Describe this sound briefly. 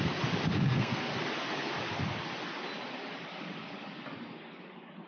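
Steady rushing noise of data-centre air conditioning and equipment cooling.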